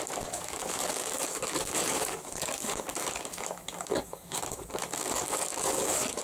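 Thin plastic mailing bag crinkling and rustling as it is handled and cut open with scissors, with short clicks throughout.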